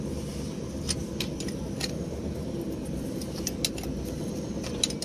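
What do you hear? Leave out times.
Metal wrench clinking and ticking on the mounting nuts of a new truck starter motor as it is bolted up, in short irregular clicks. A steady low hum runs underneath.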